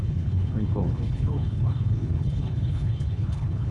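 A steady low rumble throughout, with a man speaking two words about a second in and a faint thin high tone running for about two seconds in the middle.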